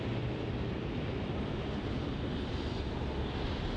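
Freight train hauled by two VL-class diesel locomotives crossing a viaduct, a steady low rumble mixed with city road traffic.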